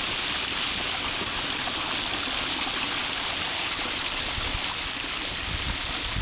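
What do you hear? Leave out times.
Small creek running high after rain, a steady rush of flowing water.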